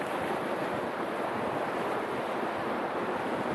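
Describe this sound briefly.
Sea waves washing against the concrete breakwater blocks, a steady rushing noise.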